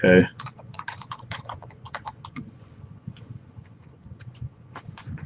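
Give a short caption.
Computer keyboard typing: a run of irregular, fairly faint keystrokes as a short command is typed, ending with the Enter key.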